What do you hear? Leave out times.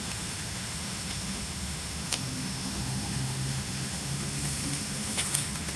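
Steady outdoor background: a low hum with a faint high drone above it, broken by a few short clicks and small rustles.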